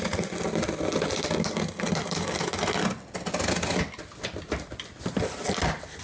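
Box cutter slicing through packing tape along the seam of a cardboard box: a run of scratchy scrapes and clicks. Cardboard flaps then rustle, with one sharp knock about five and a half seconds in.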